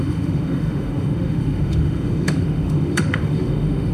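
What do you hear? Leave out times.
Light metallic clicks of a hex driver turning socket cap screws into an aluminium gearbox plate, a few at a time in pairs, over a steady low hum.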